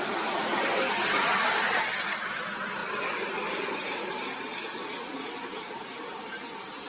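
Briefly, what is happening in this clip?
Outdoor background noise.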